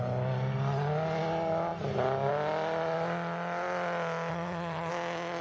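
Autograss race car engine running hard at high revs past the track side, its pitch dipping sharply and climbing again about one and a half seconds in, then easing down slowly towards the end.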